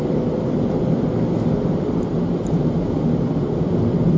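Car cabin noise while driving on a city road: a steady low rumble of engine and tyres, with the engine hum a little stronger near the end.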